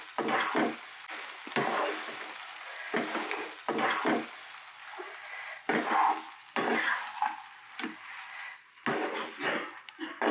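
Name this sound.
stirring food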